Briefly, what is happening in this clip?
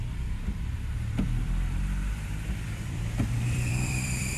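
Car driving slowly on a wet road in rain, heard from inside the car: a steady low engine hum under an even hiss of rain and wet tyres, with a few light clicks.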